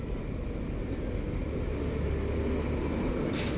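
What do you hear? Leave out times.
Steady low engine rumble and road noise of slow traffic close behind a city bus.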